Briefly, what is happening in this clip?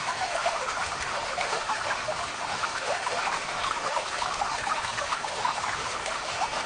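A small stream babbling and trickling steadily over stones, with many small splashes on a continuous rush of water.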